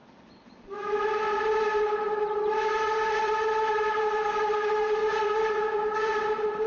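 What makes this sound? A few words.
steam locomotive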